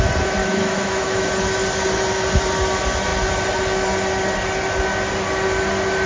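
Steady machine hum with constant high whining tones over an even hiss.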